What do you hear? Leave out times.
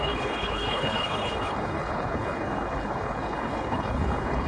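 Road traffic noise: a steady rush of passing vehicles.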